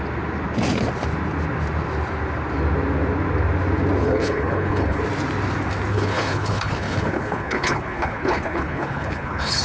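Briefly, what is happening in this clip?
Irregular small clicks and taps of hands working the oil pan drain plug tight, over a steady low hum.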